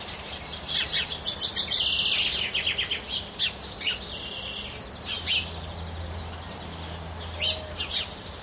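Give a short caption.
Small songbirds singing and chirping, with several rapid high trills and short sharp calls.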